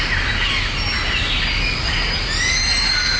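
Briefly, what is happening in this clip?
A dense chorus of many jungle birds calling and chirping over one another, with a steady high whine underneath.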